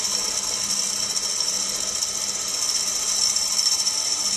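120-grit diamond-impregnated grinding wheel skimming the face of a wet metal clutch plate as it turns slowly on a drill-driven rotary table, surfacing off the marks: a steady high grinding hiss over a steady motor hum.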